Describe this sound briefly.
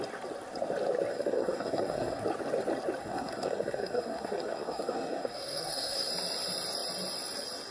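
Scuba breathing through a regulator underwater.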